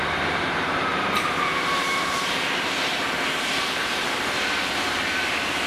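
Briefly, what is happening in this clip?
Freightliner Class 66 diesel locomotive's two-stroke engine running as it hauls a container freight train slowly through the station, with a steady low hum from the engine and the rumble of the wagons growing as it comes closer.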